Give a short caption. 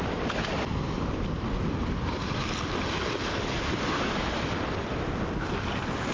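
High-tide ocean surf washing and foaming against the foot of an eroded concrete seawall.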